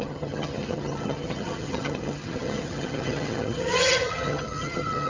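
Narrow-gauge steam locomotive's whistle blown once about three and a half seconds in, lasting about a second and a half and shifting to a higher note partway through. It sounds over the steady running rumble and clatter of the train on the rails.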